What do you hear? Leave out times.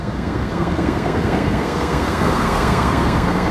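Diesel multiple-unit passenger train approaching, its engine hum and wheel rumble growing steadily louder.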